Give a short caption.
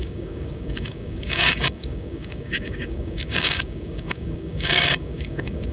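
Small LEGO plastic pieces being pulled apart from a micro-scale ship model and set down on a wooden table: scattered faint clicks and rattles.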